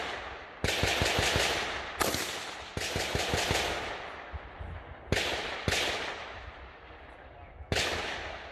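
Rifle shots fired one at a time at an uneven pace, about seven in all. Each loud crack is followed by a long echoing tail.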